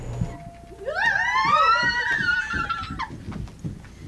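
A high-pitched squealing cry from a person's voice. It rises about a second in, is held for about two seconds and then breaks off.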